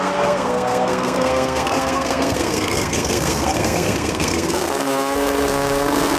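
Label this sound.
drag car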